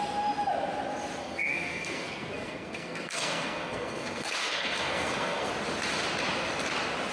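Ice hockey play in an arena: two sharp cracks of stick and puck, about three and four and a half seconds in, the second the loudest, over the steady hum of the rink. A short high tone sounds about one and a half seconds in.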